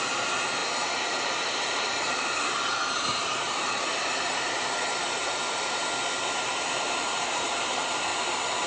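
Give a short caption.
Heat gun blowing hot air steadily onto a smartphone's processor chip to reflow its solder.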